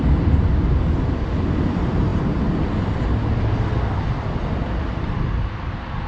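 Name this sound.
bus engine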